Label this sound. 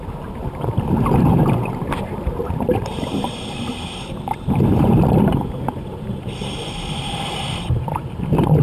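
scuba regulator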